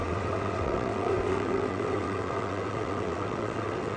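Steady low hum of machinery with a faint short tone about a second in.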